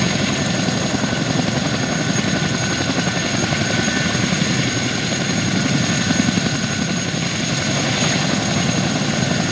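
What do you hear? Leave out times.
CH-47 Chinook tandem-rotor helicopters running close by.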